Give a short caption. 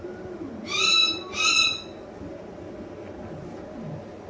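Cockatoo calling: two short, loud, high-pitched calls in quick succession.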